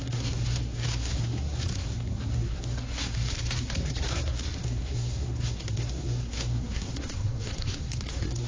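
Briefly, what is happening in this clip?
Irregular crackling and crunching clicks as a forearm grinds slowly into a knotted muscle of the upper back, over a steady low hum. This is the 'graininess' the chiropractor reads as overstressed tension in the muscle.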